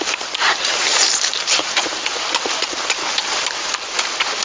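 Close-up eating sounds of a person chewing and sucking on cooked octopus: irregular wet smacks and clicks of the mouth, several a second.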